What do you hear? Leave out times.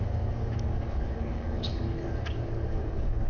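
Outdoor ambience at an osprey nest camera: a steady low rumble with scattered faint, short chirps of distant birds.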